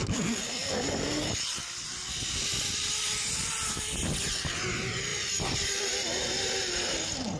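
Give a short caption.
Zip line trolley pulleys running fast along the steel cable, a rushing whir with a wavering hum, with wind on the microphone.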